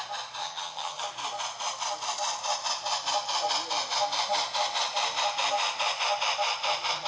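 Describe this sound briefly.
Steam exhaust chuffing from the Soundtraxx Tsunami sound decoder in a Bachmann Spectrum HO-scale C&O USRA 2-6-6-2 Mallet, working as a pusher at the rear of a coal train.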